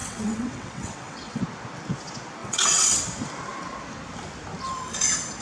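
A ceramic plate and metal spoon clinking and clattering against a tabletop as a monkey handles them: one loud clatter about three seconds in, then a few lighter clinks.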